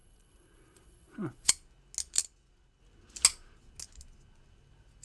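Benchmade Nakamura folding knife being worked open and shut by hand: about six sharp metallic clicks as the blade snaps into place.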